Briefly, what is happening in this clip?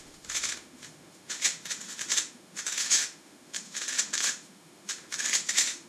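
A Thunderclap v3 M magnetic 3x3 speed cube being turned fast: rapid plastic clicking and clacking of the layers in long bursts.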